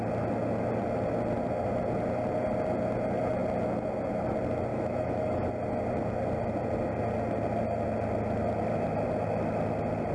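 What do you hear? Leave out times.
Motorcycle engine running at a steady cruise, with wind and tyre noise from riding on a wet road.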